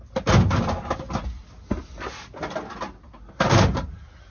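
Handling noises as boxes and jars are moved about in a tool chest: a scraping slide about half a second in, a few light knocks, and a sharper, louder knock just before four seconds in.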